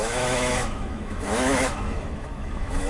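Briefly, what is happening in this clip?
Dirt bike engine revving up and falling back over and over as the rider opens and closes the throttle, each burst a rising whine, on an off-road trail ride.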